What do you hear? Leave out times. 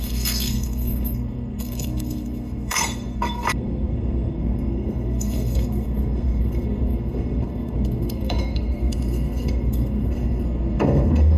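Metal kitchen utensils clinking now and then: a spoon against a stainless steel mixing bowl and a brass pestle in its mortar, some clinks ringing briefly.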